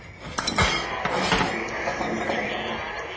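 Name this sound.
glass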